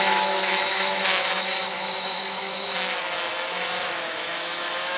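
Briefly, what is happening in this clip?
DJI Phantom 4 quadcopter's propellers spinning at idle on the ground.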